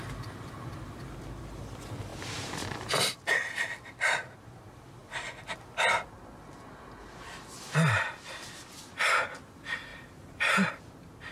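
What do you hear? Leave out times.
A man sobbing.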